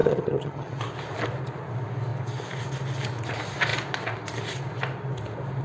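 Light scraping and rubbing handling sounds with a few faint ticks, over a steady low hum.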